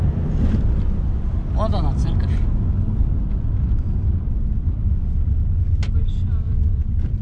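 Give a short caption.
Vehicle engine and road rumble heard from inside the cab while driving, a heavy steady low drone with the engine note rising and falling as the vehicle speeds up and slows.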